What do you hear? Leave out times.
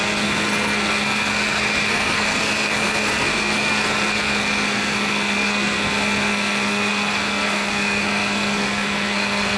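Electric RC plane's E-flite 450 brushless motor (860kv) and 10x5 propeller running at a steady throttle: an even drone that does not change pitch, over a steady hiss of air.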